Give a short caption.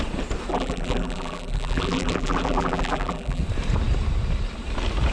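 Mountain bike descending rough dirt singletrack: wind buffets the camera microphone over a steady low rumble, with near-constant clatter and knocks from the bike and its tyres on the bumpy dirt.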